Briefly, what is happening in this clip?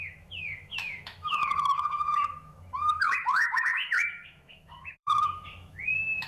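White-rumped shama singing a varied, loud run of whistled phrases with short pauses between them.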